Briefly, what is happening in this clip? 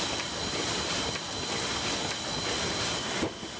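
Carton printing and hot-stamping machinery running: a steady mechanical clatter with a high whine.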